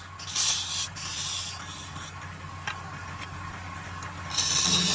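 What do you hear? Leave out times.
A wood lathe runs with a steady hum while a hand-held turning tool scrapes and cuts the spinning wooden blank in repeated passes.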